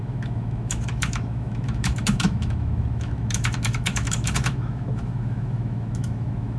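Keyboard typing: short runs of quick key clicks about half a second in, near two and a half seconds in, and again from about three and a half to four and a half seconds in, over a low steady hum.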